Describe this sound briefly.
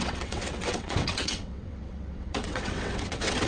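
Plastic clicks, knocks and rattles from the casing of a Canon Pixma MG6220 printer as it is handled and its side cover tabs are pried with a screwdriver.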